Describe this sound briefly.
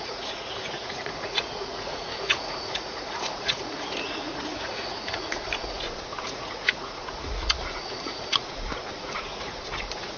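Forest ambience: a steady high insect drone with scattered bird chirps, broken by many light sharp clicks of bamboo chopsticks tapping against a bamboo tube as food is picked from it.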